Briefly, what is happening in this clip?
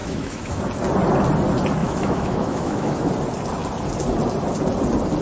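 Rain and thunder.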